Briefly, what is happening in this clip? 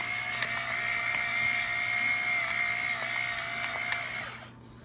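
Electric pepper mill grinding black peppercorns.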